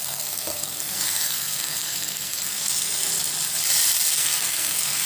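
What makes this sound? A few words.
frying food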